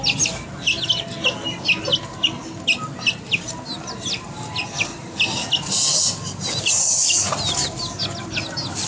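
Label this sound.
chicks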